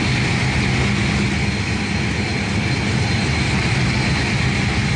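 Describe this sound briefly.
Diesel locomotive running under way, heard from the walkway beside its hood: a steady engine drone with wheel and rail noise.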